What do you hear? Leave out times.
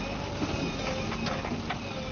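Diesel engines of a JCB 3DX backhoe loader and a Swaraj 843 XM tractor running steadily, the engine note wavering slightly up and down, with a few brief knocks.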